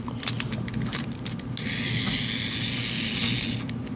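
A few light plastic handling clicks, then a switch clicks and the small battery motor of a Plarail Ashima toy engine whirs steadily for about two seconds before clicking off.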